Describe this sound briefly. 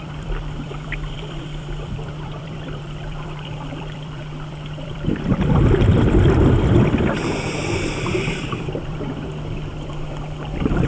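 Scuba regulator breathing heard underwater.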